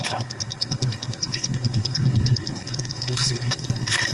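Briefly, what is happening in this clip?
Soft taps and clicks of a silicone basting brush and a small bowl as oil is brushed onto sliced eggplant on a baking tray.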